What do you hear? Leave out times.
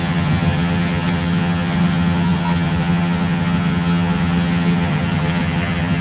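Vehicle engine and road noise heard from inside the cab while driving, a steady low drone that does not change.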